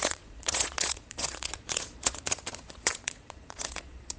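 Clear plastic packaging crinkling in quick, irregular crackles as a hand presses and moves over a wrapped pack of embroidery floss skeins.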